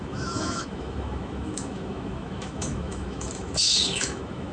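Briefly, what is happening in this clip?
Plastic seal wrapper being picked and torn off the cap of a bottled water bottle: faint rustling with scattered sharp crackles.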